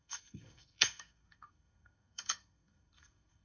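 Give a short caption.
Scattered small clicks and taps of a rotary cutter's plastic body and metal blade being handled while a blade that won't go back on is refitted.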